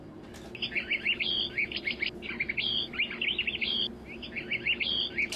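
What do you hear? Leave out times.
Birdsong.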